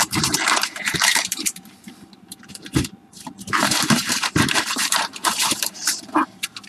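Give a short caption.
Foam packing peanuts and wrapped packs rustling and crinkling in a cardboard box as hands rummage through them. The sound comes in irregular bursts.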